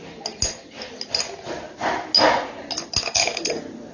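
A metal teaspoon clinking and tapping against a jar and a small white dish while cocoa powder is scooped out and tipped in. There are a handful of separate light taps and a short scraping sound about two and a half seconds in.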